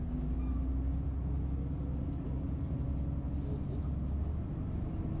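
City bus interior while riding: a steady low engine and road rumble with a constant hum, starting abruptly less than half a second in and replacing a softer hiss.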